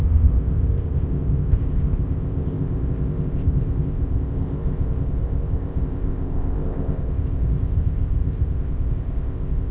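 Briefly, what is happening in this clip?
A car driving on a winding road under a steady, heavy low rumble. The engine note rises and falls faintly as the car speeds up and slows down.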